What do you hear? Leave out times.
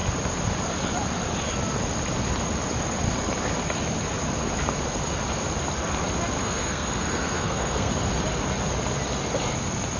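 Insects trilling in a steady, continuous high-pitched tone over a low rumble.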